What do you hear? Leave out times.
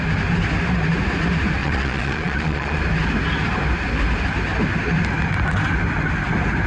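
Odakyu 3000-series electric train heard from the driver's cab as it leaves a station and runs along the line.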